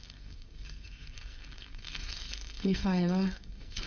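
A woman's voice asking in Thai "got a light?" about three seconds in, over a faint low hum and light rustling, with one sharp click at the very end.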